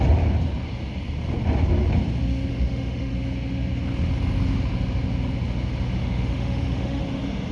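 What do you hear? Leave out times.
Diesel engines of a crawler excavator and a backhoe loader running steadily.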